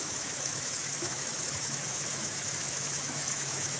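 Shallow river water running steadily over stones, an even rushing noise with no breaks.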